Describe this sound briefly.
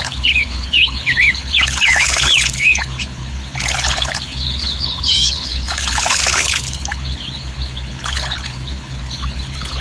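Birds chirping repeatedly.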